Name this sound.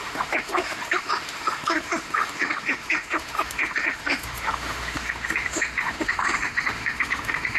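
duck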